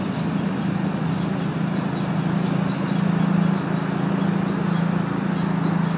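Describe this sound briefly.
A small bird chirping over and over in short, high notes, often in quick pairs or threes, over a steady low hum.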